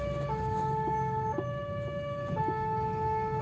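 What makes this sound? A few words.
fire engine siren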